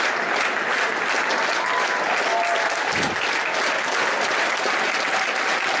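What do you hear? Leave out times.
A large theatre audience applauding, a dense, steady ovation of many hands clapping at a curtain call.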